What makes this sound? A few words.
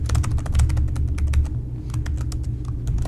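keyboard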